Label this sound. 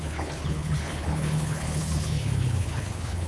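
engine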